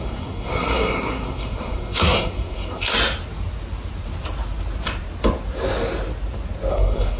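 A cigarette lighter is struck twice, two sharp clicks about a second apart, while a cigarette is lit; otherwise near silence.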